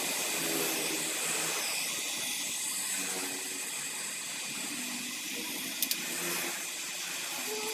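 Oxy-acetylene (carbide) gas welding torch flame hissing steadily as it heats aluminium in a small crucible. Two short clicks about five and a half seconds in.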